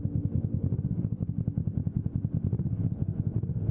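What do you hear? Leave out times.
Kawasaki Ninja 250 carburetted parallel-twin engine running at low revs.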